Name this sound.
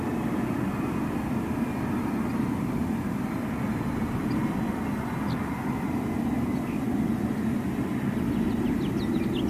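jet airliner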